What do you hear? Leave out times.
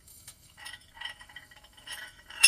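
Light metallic clinks and clicks from the screw and sliding T-handle of a restored cast-iron bench vise as the screw is fed into the movable jaw and turned.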